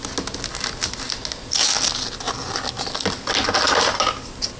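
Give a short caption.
Paper being handled and torn.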